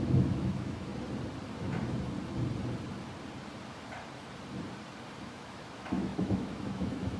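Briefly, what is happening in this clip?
Thunder rolling over steady rain.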